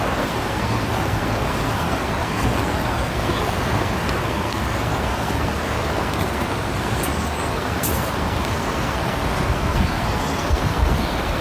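Steady outdoor ambience: an even rushing noise, with a few faint clicks and small knocks.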